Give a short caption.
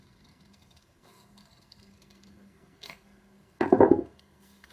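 Small scissors snipping thin paper card in a few quiet snips.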